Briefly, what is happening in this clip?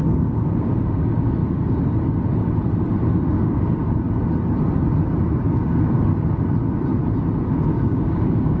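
Steady cabin noise inside a Boeing 737-800 on approach to landing, from a seat over the wing: a deep, even rumble of airflow and the CFM56-7B turbofan engines, with faint steady whining tones above it.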